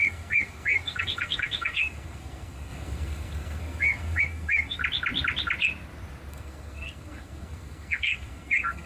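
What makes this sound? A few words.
bird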